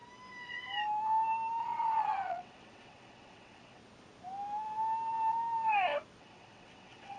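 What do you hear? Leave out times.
Tabby cat meowing over and over.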